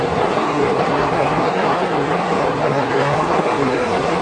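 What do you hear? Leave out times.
Interior running noise of a Suzuki Every kei van with Auto Gear Shift cruising at a steady speed: a steady engine and drivetrain hum under a constant hiss of tyres on a wet road.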